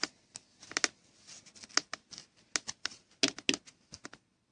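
Trading cards in plastic sleeves and foil-wrapped packs being handled by hand: irregular crinkles and sharp plastic clicks, loudest about three and a half seconds in, stopping shortly before the end.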